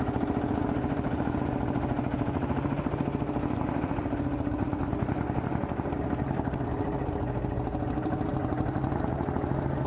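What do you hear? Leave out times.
Vintage Lanz Bulldog tractors' single-cylinder engines running steadily while pulling under load.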